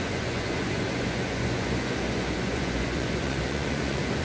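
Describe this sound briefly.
Steady rushing of a mountain stream.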